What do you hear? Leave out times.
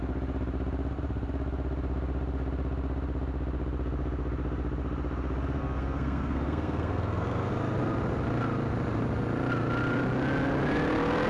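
Motorcycle engine accelerating through the gears, its pitch rising and dropping with each shift.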